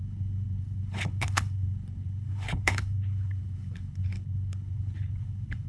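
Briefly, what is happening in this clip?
Tarot cards being flipped and laid down one at a time.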